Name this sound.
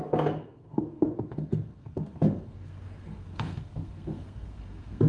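metal tapping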